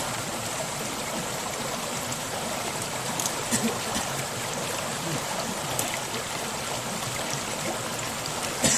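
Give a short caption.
Shallow rocky stream running steadily, a continuous trickling rush of water, with a few short sharp knocks now and then.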